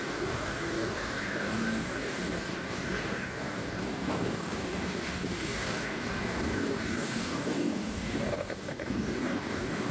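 Heavy truck diesel engines running steadily under load as a loaded truck and trailer roll slowly over packed snow, with a faint steady high squeal on top.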